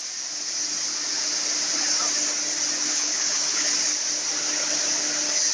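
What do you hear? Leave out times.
Wood hammer mill grinding wood into sawdust with its centrifugal blower fan conveying the dust through ducting to the cyclone: a loud, steady rushing machine noise with a hum underneath.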